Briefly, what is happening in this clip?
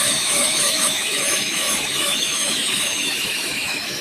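High-speed air-turbine dental handpiece running with a steady high whine as its bur grinds down the lingual cusps of a plastic typodont molar, reducing the biting surface for a full metal crown.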